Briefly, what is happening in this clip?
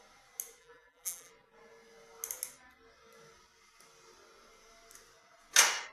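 Orthodontic pliers snapping metal brackets off the teeth during braces removal.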